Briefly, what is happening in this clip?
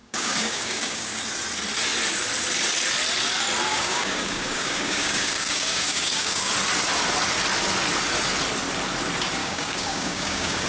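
HO-scale electric slot cars running on the track, a steady hiss of wheels and pickups with a few faint motor whines rising and falling.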